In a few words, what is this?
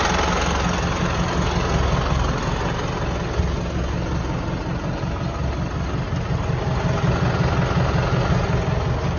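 diesel engine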